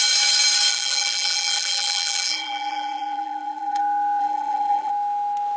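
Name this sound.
fire alarm bell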